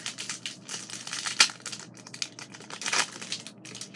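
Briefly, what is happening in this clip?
Foil Pokémon booster pack wrapper being torn open and crinkled.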